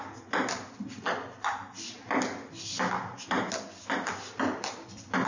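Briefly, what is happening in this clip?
Table tennis forehand rally.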